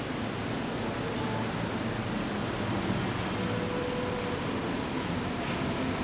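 Steady city traffic noise: a continuous even wash of sound with a faint low hum, and no single event standing out.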